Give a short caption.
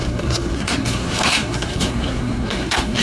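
Two bare-knuckle fighters shuffling and scuffing their feet on wet tarmac, with about five short sharp smacks and scuffs.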